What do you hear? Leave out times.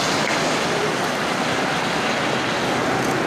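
Steady road traffic noise, mostly tyre hiss, as a BYD/Alexander Dennis Enviro400EV electric double-decker bus drives round a mini-roundabout, with wind on the microphone.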